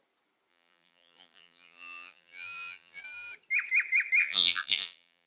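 A bird calling: three matching warbled notes about half a second apart, then four quick falling chirps, followed by a few sharp clicks near the end.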